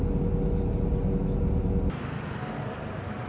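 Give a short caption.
City traffic.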